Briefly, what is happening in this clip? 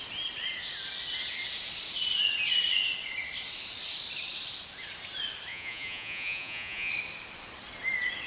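Woodland songbirds singing.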